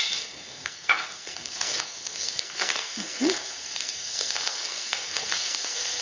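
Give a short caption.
Broccoli and diced ham sizzling as they are sautéed in a stainless steel skillet, stirred with a spatula that now and then scrapes and knocks against the pan.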